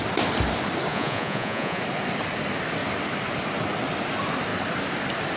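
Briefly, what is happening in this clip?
A stream rushing steadily.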